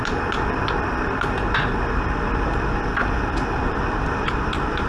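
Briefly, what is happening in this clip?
Sharp metallic clicks and taps from a wooden-handled bullet mold being handled and knocked during lead bullet casting: a quick run of about a dozen.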